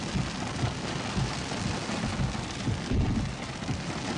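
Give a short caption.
Heavy rain hitting a vehicle's windshield and body, heard from inside, with many large drops striking as irregular thuds.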